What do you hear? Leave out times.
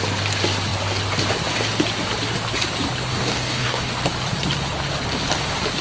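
Catfish frying in hot oil in a cast iron skillet over a campfire: a steady sizzle.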